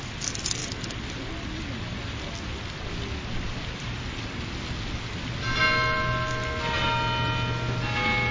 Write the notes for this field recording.
Recording focused on bugs in a bush between the plaza and street. Audible sounds of people and cars passing, and nearby fountain.